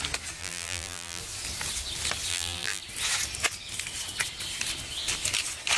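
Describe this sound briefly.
Hands packing wet mud around a leaf-wrapped fish on palm fronds: irregular pats, crackles and rustles of the leaves, over a low steady rumble.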